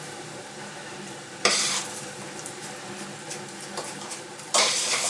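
Spoon stirring a wet minced-pork mixture in a stainless steel pot, with two louder squelching swishes, about a second in and near the end.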